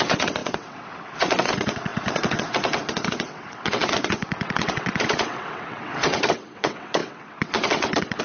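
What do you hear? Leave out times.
M240B belt-fed 7.62 mm machine gun firing bursts of automatic fire.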